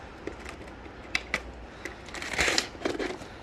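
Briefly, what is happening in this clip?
Scattered light clicks and scuffs from a leashed dog and its walker moving over pavement.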